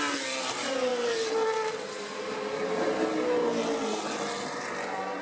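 1970s Formula 1 cars with Cosworth DFV V8 engines running at racing speed: the engine note falls steeply as one car passes and pulls away, then other engines rise and fall in pitch as more cars come through the corner and another approaches.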